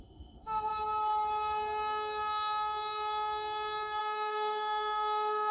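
A train horn sounding. It drops away at the start, then comes back about half a second in as one long steady note held at a single pitch.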